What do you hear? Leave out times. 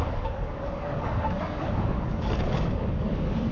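Wind and road noise rushing over the microphone while riding a bicycle, with a steady whining hum underneath.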